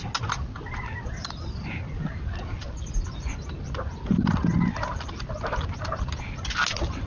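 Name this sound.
tool parts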